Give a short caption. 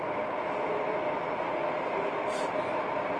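Airbus A320-214's CFM56 jet engines running at idle: a steady whining hum.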